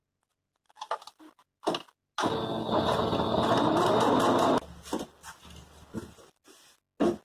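Electric sewing machine stitching through layered cotton patchwork scraps for a little over two seconds, speeding up partway through. A few light clicks and knocks come before and after the run.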